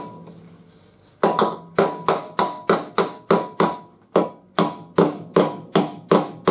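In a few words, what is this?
hammer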